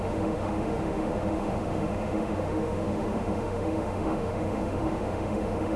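Diesel railcar's engine running steadily under the floor, a low even drone heard from inside the passenger cabin.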